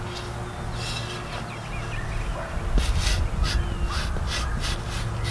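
A bird giving a quick run of harsh, raspy calls, about three a second, in the second half, with a few fainter calls earlier. A low rumble runs underneath.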